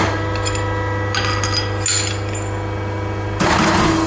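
Light metal clicks and clinks of hand tools working on a monotube shock absorber clamped in a shock press, growing into a quick clatter of metal near the end. A steady low hum runs underneath.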